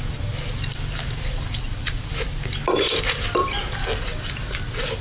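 Wooden pestle pounding in a clay mortar through a wet mash of tomatoes, chili, garlic, lime juice and fish sauce. Light knocks and scrapes, with two louder knocks about three seconds in, over a low steady hum.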